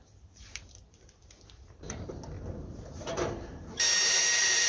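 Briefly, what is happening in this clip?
Cordless drill boring through a hinge into a sheet-steel lid.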